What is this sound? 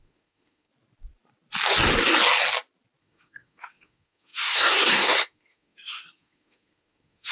Tearing paper/clothes Sound
destroy, tearing, tearing-apart